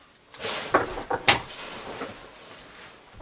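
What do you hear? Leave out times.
Close handling noise.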